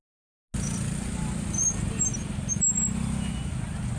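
Busy outdoor market walkway: a motorcycle engine running at low speed under general crowd chatter, a steady low hum with a few short, high, sharp sounds near the middle. The sound cuts out for about half a second near the start.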